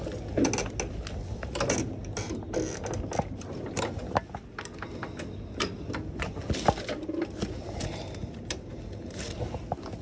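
Irregular mechanical clicks, knocks and rattles, like small hard objects being handled, with a louder knock about six and a half seconds in.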